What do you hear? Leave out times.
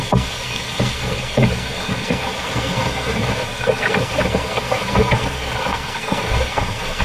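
Canoe being poled downstream through moving shallow water: river water rushing and slapping against the hull, with several sharp knocks of the wooden pole against rocks and the canoe.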